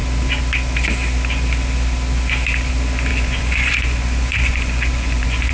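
A 3x3 Rubik's Cube being twisted quickly by hand: irregular clusters of light plastic clicks and clacks as its layers are turned. A steady low hum runs underneath.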